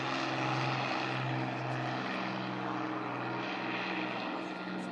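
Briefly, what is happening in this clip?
Avro Lancaster bomber's four Rolls-Royce Merlin piston engines droning in a low flypast.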